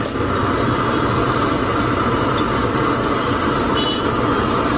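Steady rumbling, hissing background noise of a street food stall, with a faint clink near the start and a short metallic ring about four seconds in.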